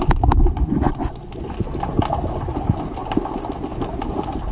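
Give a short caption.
Underwater, small rocks rolling across the sea floor in the current and tide.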